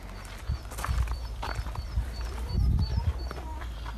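Footsteps with wind rumbling on the microphone while walking outdoors, with a louder thump about three seconds in. Behind them a small bird repeats a faint short high call about three times a second.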